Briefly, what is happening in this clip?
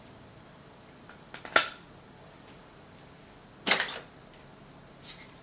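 Plastic clicks and clacks from handling a Sony CFS-W600 boombox's cassette deck and casing.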